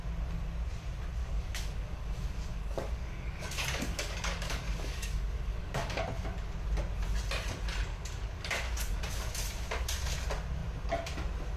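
Steady low hum with light knocks and clicks scattered through it, about one every second or two.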